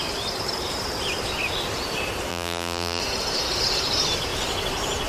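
Outdoor nature ambience: a steady faint hiss with scattered high chirps and short trills, and a buzzier trill about three and a half seconds in.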